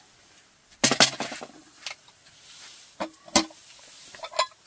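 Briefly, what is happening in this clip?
Dishes and utensils clinking and knocking.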